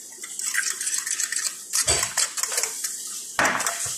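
Fork whisking beaten eggs in a bowl, clinking and scraping against the bowl's sides, with louder knocks about two seconds and three and a half seconds in.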